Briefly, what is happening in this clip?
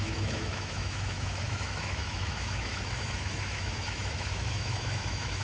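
Steady outdoor background ambience: a low rumble under an even hiss.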